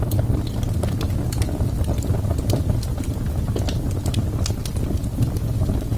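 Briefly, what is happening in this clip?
Fire crackling in a fireplace: irregular sharp snaps and pops scattered over a steady low rumble of burning.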